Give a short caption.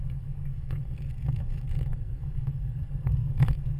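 Car driving on winter roads, heard from inside the cabin: a steady low engine and tyre rumble, with scattered sharp ticks and rattles coming and going throughout.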